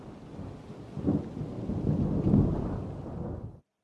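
Thunderstorm: heavy rain with rumbling thunder. It swells loudest about a second in and again around two and a half seconds, then cuts off abruptly just before the end.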